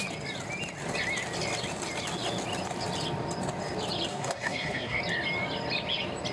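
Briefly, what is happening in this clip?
Wire whisk beating cake batter in a glass bowl, a continuous rhythmic scraping, over steady birdsong with many quick chirps.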